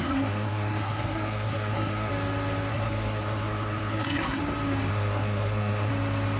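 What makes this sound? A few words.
concrete pump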